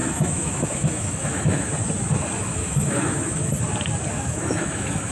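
Footsteps walking uphill on a concrete road at a steady pace of about three steps every two seconds, with heavy breathing from the effort of the climb. A steady high insect drone runs underneath.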